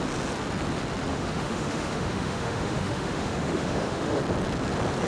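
Steady rushing wind and airflow noise, heaviest in the low end, as an electric E-flite Timber X RC airplane flies low on its landing approach.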